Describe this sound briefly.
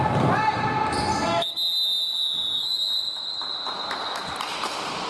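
Basketball bouncing on a hardwood gym floor during a game, with repeated sharp knocks and indistinct players' voices, echoing in a large hall.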